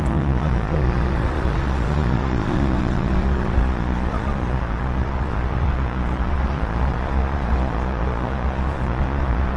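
Steady outdoor road-traffic noise, with a low engine hum that fades out about three and a half seconds in.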